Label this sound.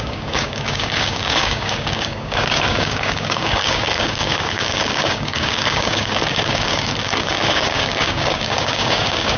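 plastic bag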